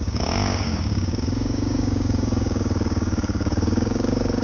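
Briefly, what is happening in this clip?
Suzuki dual-sport motorcycle engines running: one idles steadily close by while another revs up and down repeatedly as it climbs a rooty trail.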